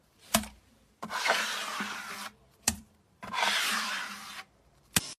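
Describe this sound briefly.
A small machine motor runs with a steady hum while it coils red plastic onto a rod.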